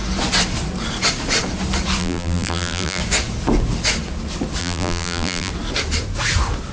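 A fighter shadowboxing: quick, sharp hissing exhales and swishing movement with each punch, about two to three a second and unevenly spaced, over a low hum, with one sharp click about two seconds in.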